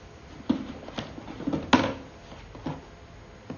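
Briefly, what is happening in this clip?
A few sharp clicks and knocks.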